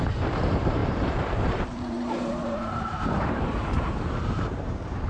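Electric dirt bike being ridden fast: heavy wind buffeting on the microphone and tyre noise, with a brief whine about two seconds in.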